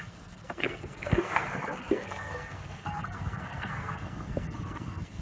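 Surf washing over a rocky shoreline, with a low steady rumble beneath and a few light knocks in the first two seconds.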